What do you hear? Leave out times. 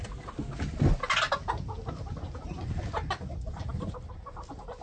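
A flock of hens and a rooster clucking, in bouts of short calls.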